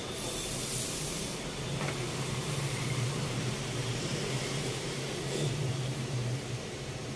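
Coconut milk boiling in a wide aluminium wok: a steady low rumbling hiss, with a brief burst of brighter hiss about half a second in.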